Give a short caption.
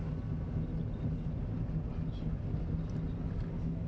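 Vehicle engine and road noise heard from inside the cabin while driving: a steady low drone with a constant hum.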